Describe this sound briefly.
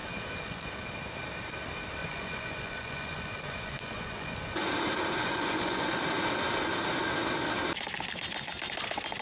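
Instant hot chocolate being made in an enamel mug.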